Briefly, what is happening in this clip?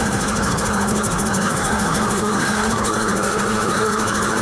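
Magni M16 autogyro's engine and pusher propeller running steadily in cruise flight, a constant hum under rushing airflow noise.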